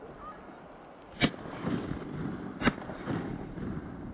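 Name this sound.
shotgun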